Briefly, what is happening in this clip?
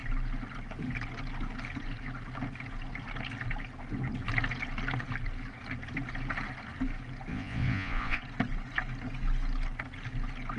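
Water splashing and rushing along a K1 racing kayak under paddle, with many irregular sharp splashes over a steady low rumble.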